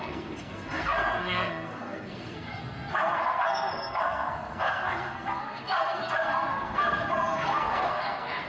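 A dog yapping repeatedly as it runs an agility course, the barks coming about twice a second from midway on.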